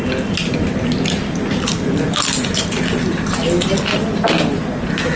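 Close-up mouth sounds of people eating fried rice and fried chicken by hand: chewing with several sharp lip smacks, the loudest about two and a half seconds in and again near four and a half seconds.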